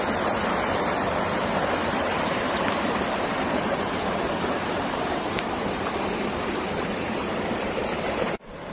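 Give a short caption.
Steady rushing of running water from a mountain stream.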